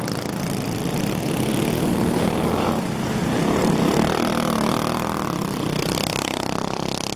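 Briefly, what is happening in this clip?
Several go-kart engines buzzing at speed as the karts lap the track.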